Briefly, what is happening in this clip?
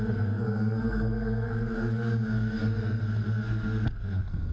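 Hexacopter's electric motors and DJI propellers humming steadily in a low hover.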